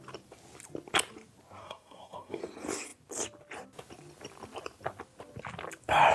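Close-up mouth sounds of a person chewing a mouthful of large meat-filled dumpling (wang mandu) in ramen broth: many small wet smacking clicks. Near the end comes a louder noisy rush, under a second long.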